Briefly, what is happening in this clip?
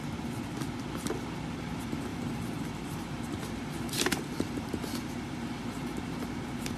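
Pen scratching across paper as equations are written out by hand, over a faint steady background hum.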